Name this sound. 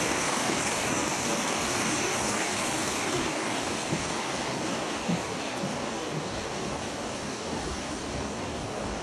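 creek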